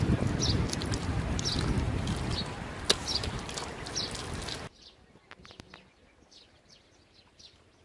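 A bird chirping in short, repeated high calls, over a loud rough rustling noise with a few sharp clicks. The rustling cuts off suddenly about four and a half seconds in, leaving the chirps and faint clicks.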